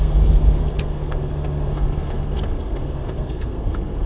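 Car engine and road noise heard inside the cabin, with a steady regular ticking of the turn-signal indicator.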